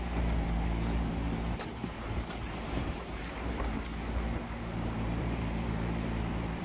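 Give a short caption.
Steady mechanical hum of running rooftop refrigeration condenser equipment, with a low rumble that swells and fades.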